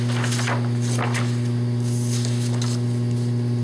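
Steady electrical mains hum, with several soft rustles of a sheet of paper being handled during the first three seconds.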